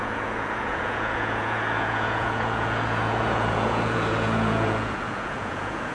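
Stanier 8F 2-8-0 steam locomotive 48151 with its train, moving slowly through the station: a steady noise that grows louder, with a low steady hum that stops suddenly about four and a half seconds in.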